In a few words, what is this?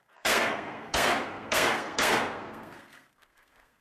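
handgun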